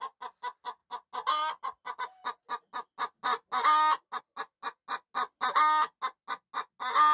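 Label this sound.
chicken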